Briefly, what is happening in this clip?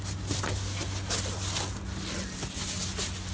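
Rustling and scuffing of canvas tent fabric and a roll mat as someone crawls inside the tent laying out bedding.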